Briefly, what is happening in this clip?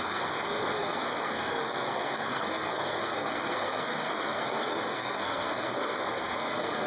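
Tropical rain falling steadily on garden foliage and ground, a dense even hiss.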